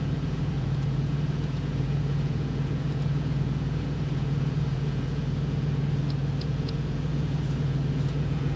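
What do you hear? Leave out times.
Idling engine's steady low hum, heard from inside a truck's sleeper cab.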